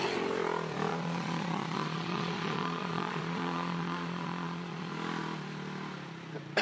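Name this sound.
dirt bike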